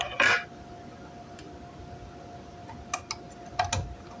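Plastic model railway brake van parts knocking on a tabletop: two sharp knocks at the start as the body is set down, then a few light clicks about three seconds in as the wheeled chassis is handled. A faint steady hum runs underneath.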